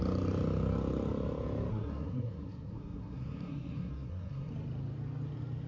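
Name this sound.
engine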